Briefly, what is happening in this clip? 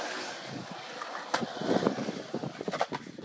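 Skateboard wheels rolling over concrete, with sharp clacks and knocks of boards striking the concrete several times.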